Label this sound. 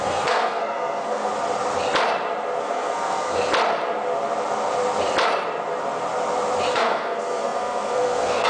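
pile driver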